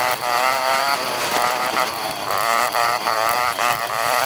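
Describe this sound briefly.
Off-road motorcycle engine and riding noise sped up fivefold, so the engine becomes a high, warbling buzz that keeps rising and falling in pitch.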